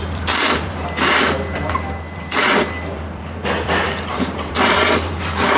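A person slurping noodles in loud, noisy sucks, about six of them at roughly one-second intervals.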